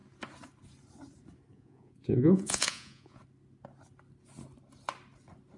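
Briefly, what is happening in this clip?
A sheet of notebook paper rustling and a few light, sharp clicks as the loose page is handled and fitted back into a magnetic-page notebook.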